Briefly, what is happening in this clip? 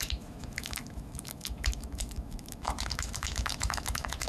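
Cream cheese being worked with a silicone spatula in a glass bowl: a run of short, sticky clicks and squelches.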